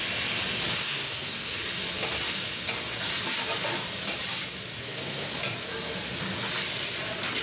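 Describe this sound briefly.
Rice and freshly added tomato sauce sizzling in a steel paella pan while a metal spatula stirs and scrapes through it, with scattered small scraping clicks over a steady hiss.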